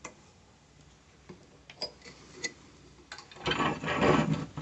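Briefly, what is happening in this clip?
Scattered faint clicks and knocks of a cedar blank being fitted between centres on a wood lathe, as the tailstock, hand wheel and locking levers are handled.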